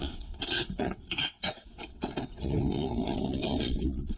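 A metal workshop trolley being wheeled across the floor, its wheels rumbling, with welded stainless steel exhaust pipe sections clinking and knocking against each other and the metal tray.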